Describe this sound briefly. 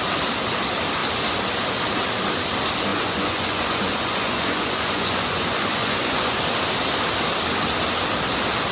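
A steady high hiss of even noise, like rushing water or rain.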